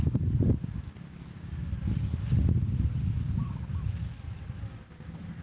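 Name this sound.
rooster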